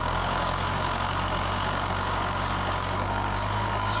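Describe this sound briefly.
Tractor engine idling steadily.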